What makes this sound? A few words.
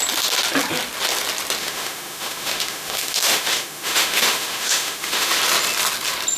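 plastic bag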